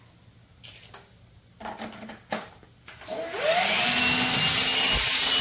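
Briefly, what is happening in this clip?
A few light clicks and knocks.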